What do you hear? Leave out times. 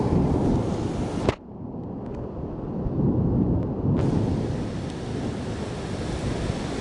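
Heavy rain pouring down with strong wind gusting through the trees.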